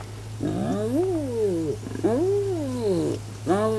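Spotted hyena calling: three drawn-out calls that rise and fall in pitch, each about a second long, the last one shorter.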